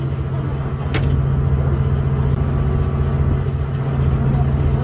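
A fishing boat's engine running steadily with a low hum. A single sharp click sounds about a second in.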